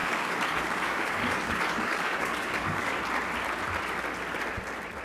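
Audience applauding, a steady patter of many hands clapping that eases off slightly near the end.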